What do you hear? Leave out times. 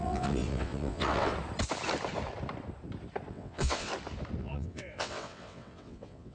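Shotgun shots at clay targets.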